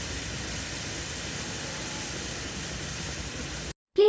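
Copper wire reacting in piranha solution (sulfuric acid and hydrogen peroxide), the solution fizzing and bubbling in a steady hiss, played fast-forward. This is the exothermic reaction dissolving the copper to form copper sulfate. The sound cuts off abruptly near the end.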